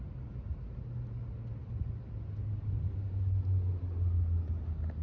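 A steady low rumble that grows louder in the middle, like a vehicle passing on the road or wind on the microphone.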